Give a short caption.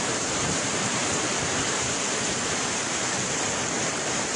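Heavy rain pouring down in a steady downpour on a flooded street and parked cars, an even hiss of water with no let-up.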